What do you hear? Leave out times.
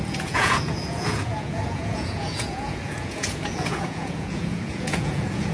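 Scattered light knocks and taps over a quiet, steady low background hum.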